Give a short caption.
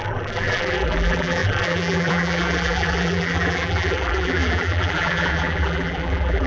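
Avro Lancaster's four Rolls-Royce Merlin V12 engines running in a low fly-past, a deep steady drone.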